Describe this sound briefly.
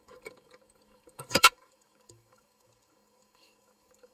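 Scuba diver's regulator breathing underwater.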